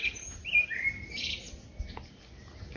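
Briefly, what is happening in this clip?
A songbird singing two warbled phrases of quick, gliding notes.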